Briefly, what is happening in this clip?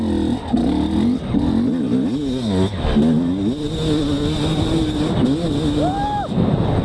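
2017 Yamaha YZ250X two-stroke dirt-bike engine, fitted with an XTNG GEN3+ 38 metering-rod carburettor, pulling away and accelerating hard. Its pitch rises and dips with the throttle as the bike picks up speed.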